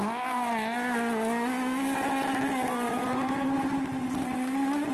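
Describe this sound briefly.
Peugeot 306 Maxi kit car's high-revving four-cylinder rally engine, held at high revs with brief dips and rises in pitch, while the tyres squeal as the car slides sideways through a bend.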